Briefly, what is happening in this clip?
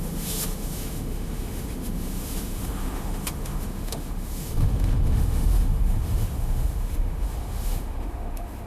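Car driving slowly, heard from inside the cabin: a steady low engine and tyre rumble.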